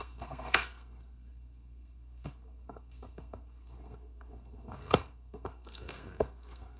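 Packaging being opened by hand: tearing and crinkling, with a few sharp snaps and knocks, the loudest about four and a half seconds in.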